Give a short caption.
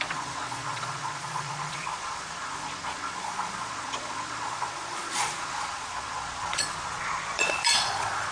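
Metal parts clinking and knocking together as a workpiece is handled at a lathe chuck.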